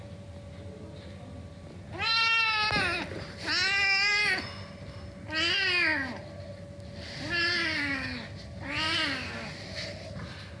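Young cat meowing five times, about every one and a half seconds, each meow rising and then falling in pitch: it is asking to be let out.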